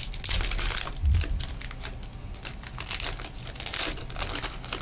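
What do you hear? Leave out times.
The foil wrapper of a 2022 Topps Inception baseball card pack being torn open and pulled apart by hand: a run of crinkling and tearing crackles.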